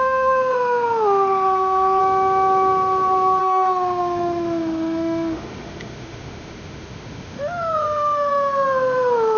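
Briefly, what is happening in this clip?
Wolf howling.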